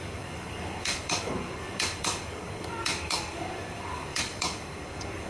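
Small plastic push button on a star night light projector's base clicking as it is pressed and released five times, each press a quick double click. Each press steps the projector to its next lighting mode.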